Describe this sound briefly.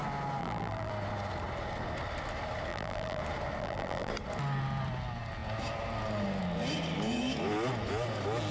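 GasGas MC65's 65cc two-stroke single-cylinder engine racing, its pitch climbing and dropping over and over as the throttle is worked and gears change.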